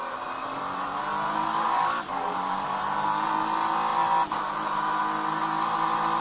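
Acura NSX GT3 race car's twin-turbo V6 accelerating hard, heard from inside the cockpit. It climbs in pitch through the gears, with quick upshifts about two seconds in, about four seconds in, and again at the very end.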